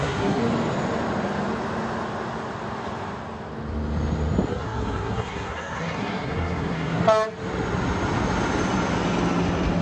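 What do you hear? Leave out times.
Loaded log trucks' diesel engines passing one after another.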